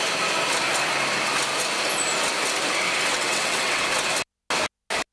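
Steady machine noise from a running packaging line, a rotary turntable feeding packs onto a curved slat-chain conveyor, with no clear rhythm. The sound cuts out completely three times, briefly, near the end.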